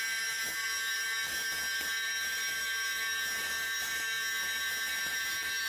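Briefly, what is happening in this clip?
An electric motor running steadily, giving a buzzing whine made of several steady high tones.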